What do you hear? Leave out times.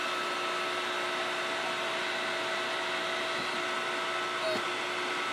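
Electric pump of a hydraulic press running steadily, a constant mechanical hum with several steady tones, as the ram drives a urethane pad to press fine silver sheet into an impression die.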